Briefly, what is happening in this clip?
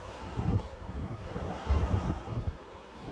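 Wind buffeting the phone's microphone in uneven gusts, over a steady rush of wind and surf.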